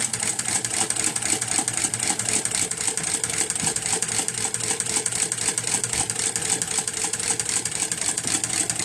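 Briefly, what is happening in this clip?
Singer Tiny Tailor small sewing machine running at a steady speed and stitching through fabric, a fast even mechanical rattle.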